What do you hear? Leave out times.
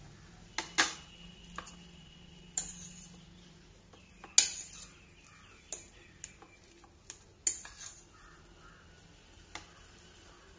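Metal fork clinking and scraping against a bowl while mashing boiled potatoes: sharp clicks at irregular intervals.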